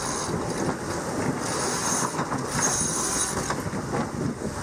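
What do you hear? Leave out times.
Wind buffeting the microphone over a steady rush of water along the hull of a yacht under way, a continuous rumbling hiss that swells and eases.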